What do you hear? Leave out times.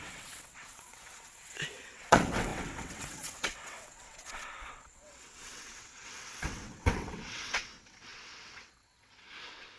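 Oil palm fruit bunches thudding heavily as they are thrown and loaded, a series of irregular heavy thuds and knocks.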